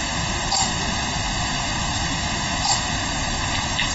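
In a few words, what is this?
computer mouse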